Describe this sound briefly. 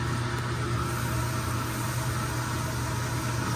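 Catfish fillets frying in a commercial deep fryer: hot oil bubbling and sizzling steadily over a low, even hum of kitchen machinery.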